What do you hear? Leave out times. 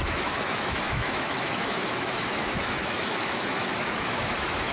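Heavy rain pouring steadily, a dense even hiss, with a few brief low thuds.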